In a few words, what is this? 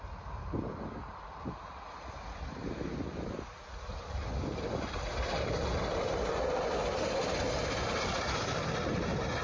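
steam train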